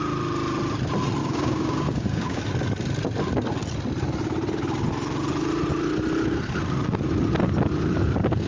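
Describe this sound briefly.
Motorcycle engine running under way. The engine note rises and falls several times with the throttle.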